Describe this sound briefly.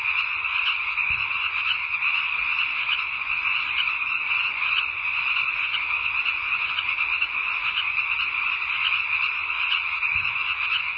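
A steady, dense chorus of frogs calling, a high rapid pulsing that never lets up.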